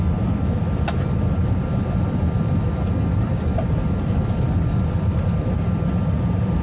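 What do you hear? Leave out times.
Airbus A321 cabin noise on approach, heard from a window seat over the wing: a steady low roar of the engines and airflow, with a thin steady whine on top and a few faint clicks.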